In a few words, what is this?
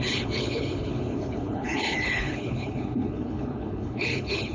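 cat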